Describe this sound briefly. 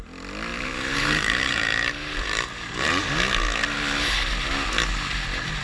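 Motocross dirt bike engine heard from on the bike, revving hard and falling back over and over as the rider works the throttle and shifts gears, with a steady rush of wind noise over the microphone.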